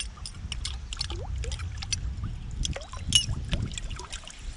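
Flap-tail musky topwater lure being retrieved across the water surface, its metal tail blade giving a run of irregular clicks and ticks over a low steady rumble.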